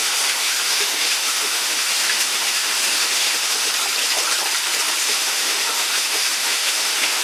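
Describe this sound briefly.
Small waterfall trickling down a rock face: a steady, even splashing rush of water.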